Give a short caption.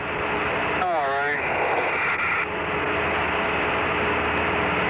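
Steady radio static hiss with a faint steady hum on the Apollo air-to-ground voice link, an open channel with nobody talking clearly.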